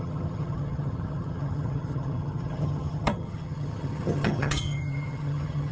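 Tow truck engine idling steadily, with a sharp metallic clink about three seconds in and a quick run of clinks a second later as the steel hook of a wheel tie-down strap is handled on the flatbed deck.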